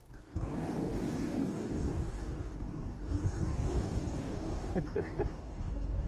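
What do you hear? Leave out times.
Arrma Kraton 8S RC truck driving over gravel, heard from on board.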